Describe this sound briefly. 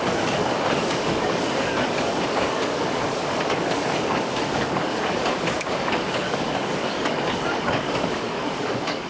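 Puffing Billy narrow-gauge steam locomotive working across a timber trestle bridge.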